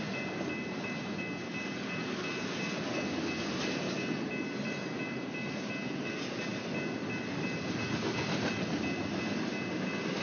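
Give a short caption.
Train cars rolling past close by: a steady rumble and rattle of wheels on rail with faint regular clicks at the rail joints. A thin, high, steady whine runs under it.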